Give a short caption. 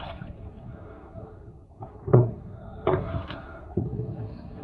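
Oars working in the oarlocks of a small rowboat.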